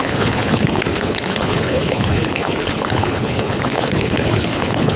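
Heavy rain falling, with irregular sharp ticks of drops landing close by, over the steady rush of floodwater flowing across a submerged road causeway.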